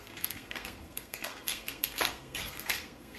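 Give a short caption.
Small plastic baggie crinkling and rustling in the fingers, with scattered faint clicks, as a de-pinger is worked out of it and pressed into the rifle's tube.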